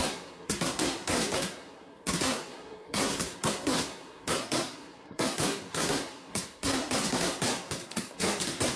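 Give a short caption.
Aerial fireworks going off in a rapid, near-continuous string of loud bangs, with a few short lulls.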